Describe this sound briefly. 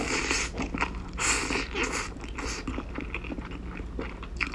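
Close-up eating sounds: wet chewing, smacking and crunching of spicy black-bean instant noodles and boneless spicy chicken feet, many short clicks.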